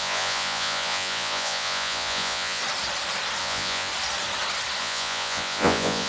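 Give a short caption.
Steady sizzling hiss from hot electric cookware.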